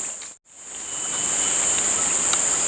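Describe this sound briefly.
Steady high-pitched insect chorus, a single continuous shrill tone.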